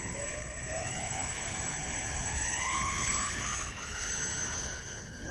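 Twin electric motors and propellers of an E-flite UMX Aero-Commander RC plane spooling up from rest, their whine rising in pitch over about four seconds and then holding steady at high throttle, as for a takeoff. Wind rumbles on the microphone underneath.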